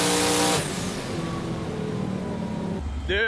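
Boosted drag car's engine at full throttle with a steady pitch, heard from inside the car, cutting off suddenly about half a second in as the driver lifts, then dropping to a quieter coast. A person's voice comes in near the end.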